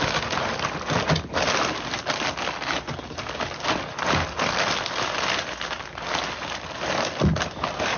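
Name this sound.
plastic bag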